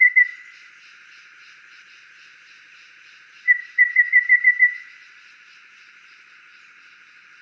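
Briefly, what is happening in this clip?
Golden babbler (Cyanoderma chrysaeum) singing.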